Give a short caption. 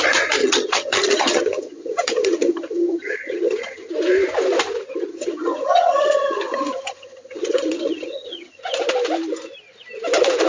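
A flock of domestic pigeons cooing almost without pause, several birds overlapping.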